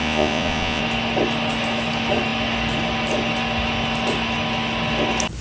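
Handheld Doppler probe on the foot picking up the arterial pulse, heard as a whoosh about once a second over a steady hum, the blood-flow check of an ankle-brachial index test. It cuts off suddenly near the end, and a few clicks follow.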